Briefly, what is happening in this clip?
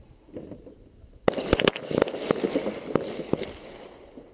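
Gunshots from M9 9 mm pistols on a firing range.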